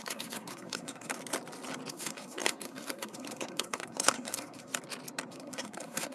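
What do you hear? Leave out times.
Paper banknotes rustling and clear plastic binder pockets crinkling as cash is pulled out and flipped through by hand: a dense run of faint, crisp rustles and light clicks.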